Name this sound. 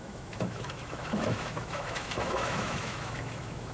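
water splashing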